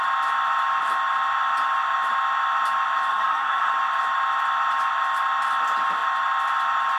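DCC sound decoder in a 00 gauge model diesel locomotive playing a steady engine idle through its small on-board speaker, heard as a buzzy, unchanging tone. Right at the end the engine note dips in pitch and starts to change.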